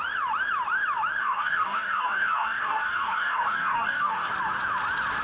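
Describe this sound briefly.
UK fire engine sirens responding: a rapid rise-and-fall wail, at times two sirens overlapping, switching in places to a steady two-tone.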